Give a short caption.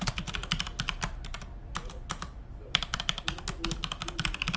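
Fast typing on a computer keyboard in two long bursts.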